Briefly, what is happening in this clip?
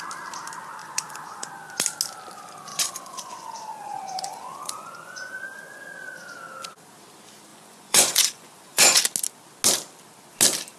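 Wooden-handled hammer smashing a cheap mobile phone on pebbled concrete, with glass cracking and shattering; a few blows early on.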